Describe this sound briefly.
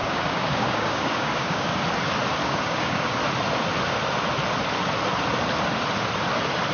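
River water flowing: a steady, unbroken rush of running water.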